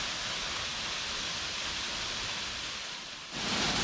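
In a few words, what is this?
waterfall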